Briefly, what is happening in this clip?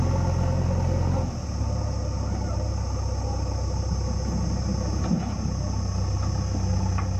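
Diesel engine of a JCB backhoe loader running steadily close by while it hauls a front bucket of earth to fill a washout.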